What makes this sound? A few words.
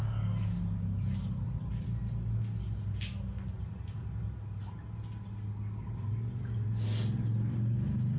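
rooster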